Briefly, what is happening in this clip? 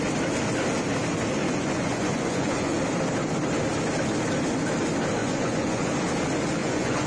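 Small rice mill machine running steadily under load while milling paddy: a loud, even mechanical din, with paddy rattling over its vibrating mesh cleaning sieve.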